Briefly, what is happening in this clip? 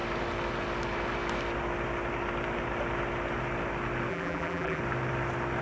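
Steady hiss and rumble with a constant low hum that does not change.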